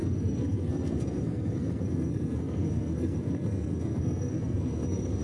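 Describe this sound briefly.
IndiGo airliner's engines and rushing air during landing, a loud steady rumble with a faint high whine above it.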